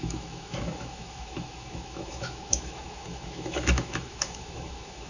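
Small flathead screwdriver prying at the plastic cover of an Omron D2FC-F-7N mouse microswitch to free its flaps from their tabs: faint, scattered ticks and scrapes of metal on plastic, with a sharper click about three and a half seconds in.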